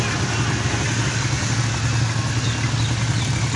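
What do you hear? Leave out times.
GE U40 diesel-electric locomotive hauling a long freight train, its engine running with a steady low drone that grows louder as the train approaches.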